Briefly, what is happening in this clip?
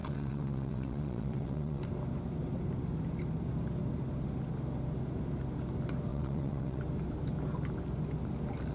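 Steady low engine hum, with faint scattered ticks of a cat chewing wet food.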